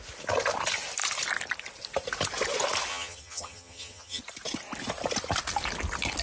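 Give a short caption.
Footsteps wading through wet mud and shallow water, squelching and sloshing in irregular bursts.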